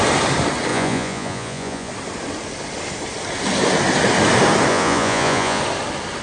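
Sea waves washing in on a stony shore: one wave breaking at the start and ebbing away, then a second swelling up about three and a half seconds in and fading.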